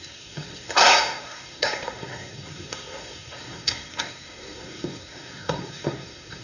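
Spatula scraping batter off a hand mixer's metal beaters over a stainless steel bowl, with scattered light taps and clinks. One sharp knock about half a second in is the loudest.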